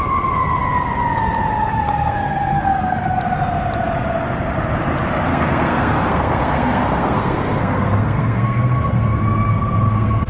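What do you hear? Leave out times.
Fire engine sirens wailing. A long wail falls and slowly rises again.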